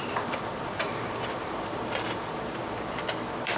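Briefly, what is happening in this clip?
Aluminium bottom cover of a 13-inch MacBook Pro being pressed down by hand, its clips snapping into place: a few faint clicks.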